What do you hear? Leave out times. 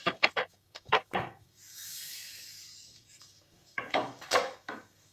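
Long thin wooden rolling pin rolling and rubbing a thin sheet of dough over a floured granite countertop. The sound is a string of irregular short rubs, taps and knocks as the dough is wrapped around the pin and unrolled.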